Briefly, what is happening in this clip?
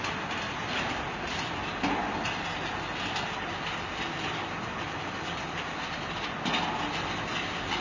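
Machinery running steadily.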